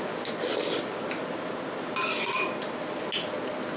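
Metal spoon clinking and scraping against a ceramic soup bowl: several light, sharp clinks spaced out over a few seconds.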